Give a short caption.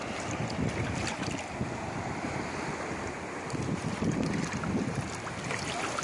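Shallow sea water washing and lapping around a wading person, with wind buffeting the microphone and water splashing off a gill net as it is hauled up out of the sea.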